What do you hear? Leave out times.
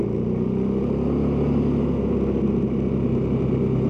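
Motorcycle engine running under way, with road and wind noise.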